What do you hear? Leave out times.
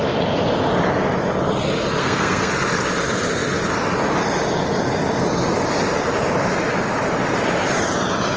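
Steam rushing out of volcanic fumaroles: a loud, steady hissing noise that barely changes.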